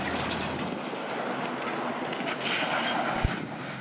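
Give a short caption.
Heavy diesel truck engine running steadily and slowly getting louder, with four short hisses of air typical of a truck's air brakes.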